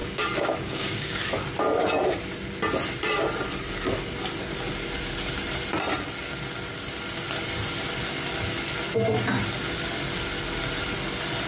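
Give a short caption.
Rice frying in ghee in a stainless steel pot over a high gas flame, sizzling steadily. A metal spatula scrapes and clinks against the pot at irregular moments as the rice is stirred.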